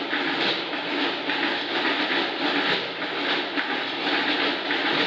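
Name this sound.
drums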